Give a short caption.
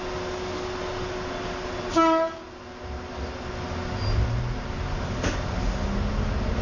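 Electric commuter train at a station.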